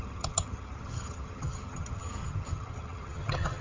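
A few sparse key clicks on a computer keyboard, two close together about half a second in, with fainter taps later.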